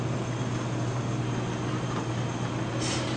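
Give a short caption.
Automatic rotary bottle-filling machine running: a steady low mechanical hum under a broad whir.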